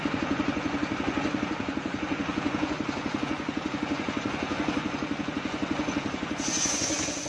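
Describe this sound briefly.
Homemade circular saw bench ripping a coconut log lengthwise, the blade cutting through the wood over the steady running of its drive.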